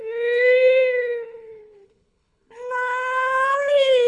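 A woman's voice drawing out Kunqu opera lines in long held syllables. The first held note slowly sags and fades about two seconds in, and after a short pause a second long, drawn-out phrase begins and rises slightly toward the end.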